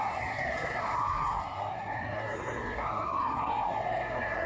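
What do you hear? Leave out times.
An emergency vehicle's siren wailing over city street traffic.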